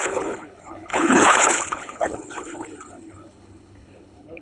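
Water splashing, with a loud splash about a second in and a smaller one just before it, then fainter sloshing.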